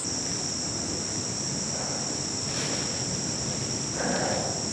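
Steady high-pitched drone of insects, dropping slightly in pitch just after the start.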